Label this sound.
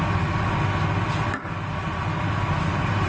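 motor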